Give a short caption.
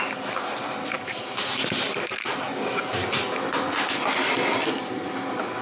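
Crinkling and clicking of a thin plastic cheese-slice tray being handled as slices are lifted out.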